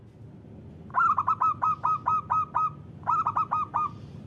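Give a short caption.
Zebra dove (perkutut) cooing: four phrases of quick, short repeated notes.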